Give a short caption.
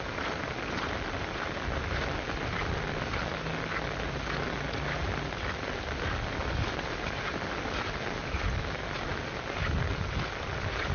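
Steady heavy rain falling on a wet paved road and the grass and trees beside it, a dense, even patter of drops.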